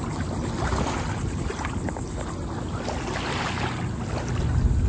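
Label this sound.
wind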